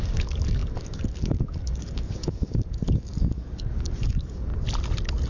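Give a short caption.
Wet mud squelching and shallow seawater sloshing in short, irregular splashes, over a heavy low rumble of wind on the microphone.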